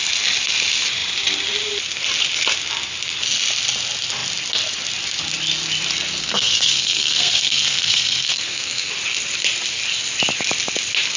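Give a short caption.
Meat sizzling on a charcoal grill: a steady hiss with scattered sharp pops and crackles.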